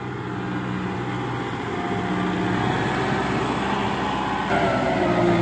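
Kubota M6040SU tractor's diesel engine running steadily under load while it pulls a disc plough through wet mud. It grows louder as the tractor comes up close.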